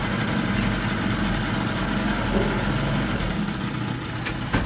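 Steady low hum of an idling engine, with two short clicks just before the end.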